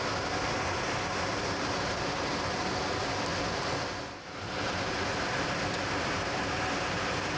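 Steady, loud rushing noise of room air handling, with a brief dip about halfway through.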